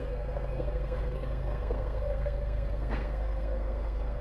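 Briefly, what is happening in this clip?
Outdoor street ambience beside a road.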